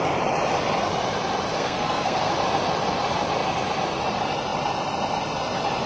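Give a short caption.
Brazing torch flame burning steadily: a loud, continuous, even hiss with no breaks, while it heats the work being shielded by the heat-blocking putty and the wet rag.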